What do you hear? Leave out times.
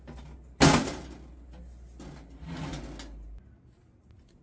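Clatter and knocks of parts being handled during assembly of an IKEA mini greenhouse.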